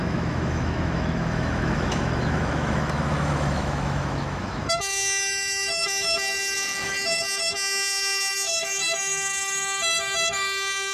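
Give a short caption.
Fire trucks' diesel engines running.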